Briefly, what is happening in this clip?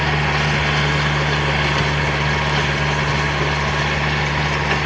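Tractor engine running steadily under working load as the tractor pulls a rear-mounted tillage implement through the soil, forming ridged beds. The hum holds one even pitch with no change in speed.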